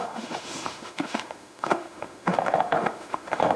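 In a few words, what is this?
eating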